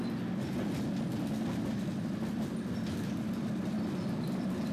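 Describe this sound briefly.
Wellington Cable Car, a cable-hauled funicular, running on its rails.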